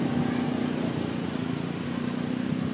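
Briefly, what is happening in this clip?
A steady mechanical hum, like a small engine or motor running, holding one low pitch over a noisy background.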